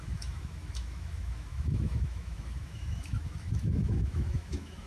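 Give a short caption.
A person eating close to the microphone.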